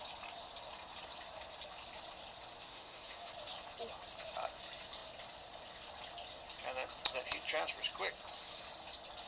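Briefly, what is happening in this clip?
Water running steadily in a backyard pond, a continuous hiss.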